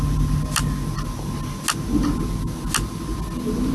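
Three sharp computer mouse clicks about a second apart, over a faint low hum.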